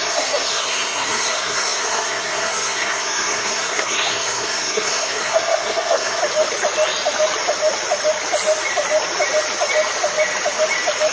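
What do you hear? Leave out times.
A steady rushing hiss like running water.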